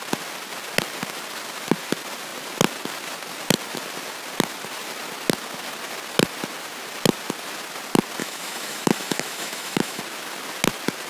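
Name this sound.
recording clicks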